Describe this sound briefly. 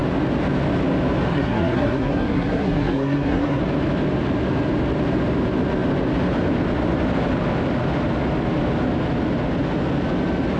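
A 1941 Universal Carrier on the move: its Ford flathead V8 engine running steadily under way, with a dense mechanical clatter from the tracks and running gear.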